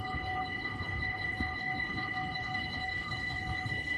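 Dutch automatic level-crossing warning bells ringing rapidly and without pause, several ringing tones pulsing together, as the barrier booms come down ahead of an approaching train.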